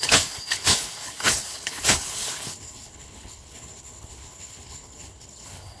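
A series of sharp knocks, roughly two a second, which stop about two and a half seconds in. After them a thin steady high tone goes on.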